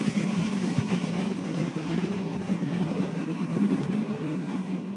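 Steady low hum of a running car, heard from inside its cabin.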